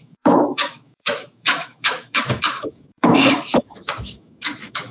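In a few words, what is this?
knife chopping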